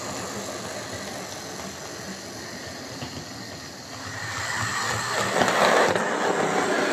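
Hornby R252 Class J83 OO gauge model tank locomotive running along the track, a steady mechanical running sound that grows louder about four seconds in as it nears. It runs smoothly now that its binding connecting rods have been replaced with a spare set.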